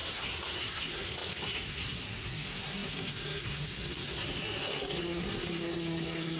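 Water from a garden hose spraying and splashing over a brush cutter as it is washed down, with small sharp spatters. A steady low hum runs underneath, rising slightly about four and a half seconds in.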